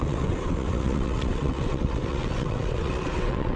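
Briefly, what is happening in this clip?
Wind and road noise on a road bike's onboard GoPro at race speed: a steady rush with a low hum underneath.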